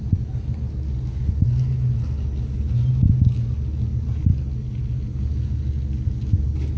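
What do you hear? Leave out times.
Handling noise on a handheld camera's microphone: a steady low rumble with about eight dull, irregular thumps.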